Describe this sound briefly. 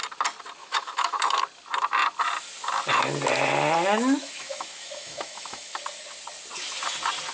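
Dishes and utensils clattering in a kitchen sink.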